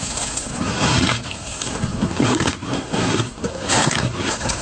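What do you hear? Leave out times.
Ice being bitten and chewed: shaved ice and hard frozen ice discs crunching and cracking between the teeth in quick, irregular crunches.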